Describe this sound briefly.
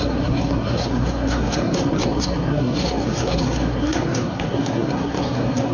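Light scratching and small scattered clicks of a cotton swab being worked along the inside rails of a Glock 19X's steel slide.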